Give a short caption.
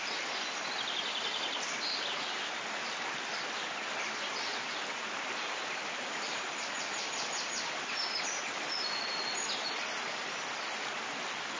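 Outdoor forest ambience: a steady hiss of background noise, with short high chirps and trills from birds and insects coming and going.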